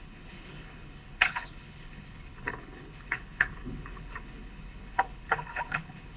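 Light plastic clicks and taps as capped cuvettes are lifted out of a colorimeter's sample slot, set down in a plastic rack, and another cuvette is pushed into the slot. There are about eight sharp clicks, scattered unevenly and in small clusters, over faint room hiss.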